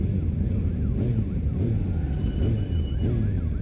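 An emergency vehicle siren sounding in fast, repeated rising-and-falling sweeps from about a second in, over the steady low rumble of a motorcycle ride.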